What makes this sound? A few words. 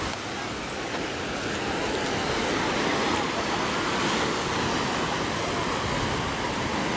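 surf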